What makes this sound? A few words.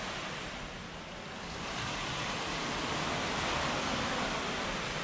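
surf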